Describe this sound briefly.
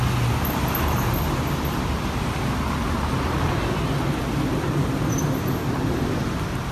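A motor vehicle's engine running low and steady.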